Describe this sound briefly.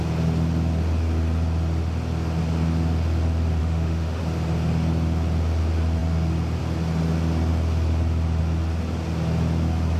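Steady aircraft engine drone heard inside the cabin.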